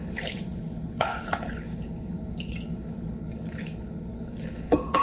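Soaked, softened guajillo chiles dropping off a wooden spoon into a glass blender jar: a few scattered wet plops and drips of their cooking water, with light knocks of the spoon on the glass.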